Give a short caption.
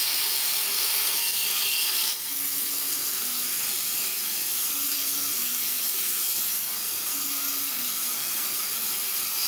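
Angle grinder with a thin cutting disc cutting through steel plate.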